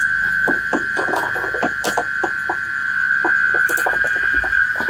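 Scattered light clicks and taps of a Polytron mini compo stereo's casing being handled and turned over for disassembly, with tool contacts at the back panel. A steady high-pitched tone runs underneath.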